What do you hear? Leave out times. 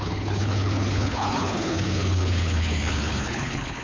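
Vintage piston-engine warplanes flying low overhead.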